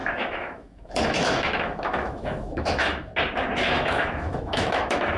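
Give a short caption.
Table football game in play: quick, irregular knocks and clacks as the ball is struck by the plastic figures and bounces off the table walls.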